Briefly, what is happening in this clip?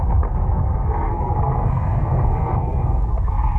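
Underwater sound picked up by a diver's camera in a river.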